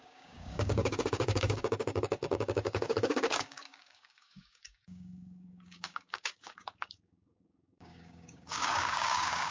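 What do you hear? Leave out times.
Car tyre crushing objects: a plastic container crackles and crunches in a loud burst, and after a few sharp clicks the tyre grinds over dry instant noodles in a long, dense crunch.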